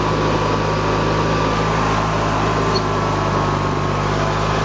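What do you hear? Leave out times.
Murray hydrostatic riding mower's engine running steadily under way.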